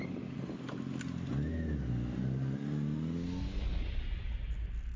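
Vehicle engine running steadily, its pitch dipping and swinging back up about one and a half seconds in, then rising steadily as it revs. It gives way to a low rumble with a rising whoosh near the end.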